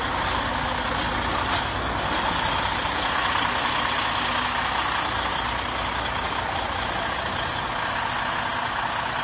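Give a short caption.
Semi-truck's diesel engine running at low speed and idling as the tractor eases into place, a steady even rumble with a constant hum.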